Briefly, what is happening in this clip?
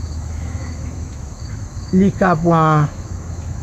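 Steady high chirring of crickets, faint and continuous.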